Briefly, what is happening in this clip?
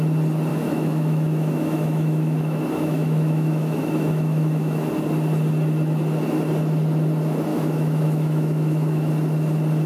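Cabin drone of a Let L-410 UVP-E20's twin Walter M601E turboprop engines and propellers in cruise flight: a loud, steady low hum that pulses slowly and evenly, with a fainter high whine over it.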